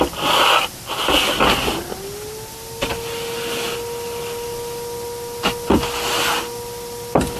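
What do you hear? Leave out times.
Knocks, clunks and rustling inside an electric-converted Toyota Previa.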